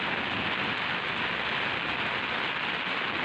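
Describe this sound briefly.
Heavy rain pouring down steadily.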